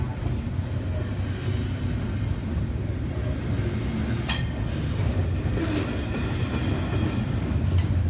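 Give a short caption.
Double-stack container well cars of a freight train rolling past close by: a steady low rumble of steel wheels on rail, with scattered sharp clicks and clanks.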